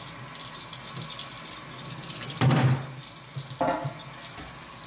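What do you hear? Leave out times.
Kitchen faucet running a steady stream of cold water onto a scored glass wine bottle in a stainless steel sink, part of alternating hot and cold water to crack the bottle along its score line. A few sharp knocks break in.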